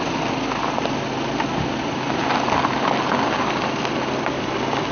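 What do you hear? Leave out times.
Car engines running at idle with a steady low hum, and gravel crunching under tyres and feet as small scattered clicks.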